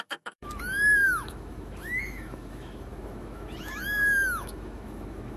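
A small kitten meowing: high, thin meows that rise and fall in pitch, a long one about half a second in, a short one a second later, and another long one about three and a half seconds in.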